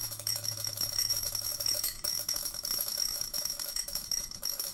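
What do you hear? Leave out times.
A 10-sided die shaken hard inside a clear drinking cup held closed by hand: a fast, continuous rattle of the die striking the cup walls, with a steady ringing tone from the cup.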